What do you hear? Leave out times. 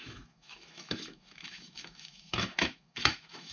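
Paper rustling and crinkling as a glued paper strip is folded over and pressed down by hand.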